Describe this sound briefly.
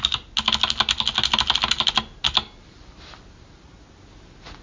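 Keychron K14 mechanical keyboard with Gateron Blue clicky switches being typed on in fast bursts of key clicks, broken by short gaps.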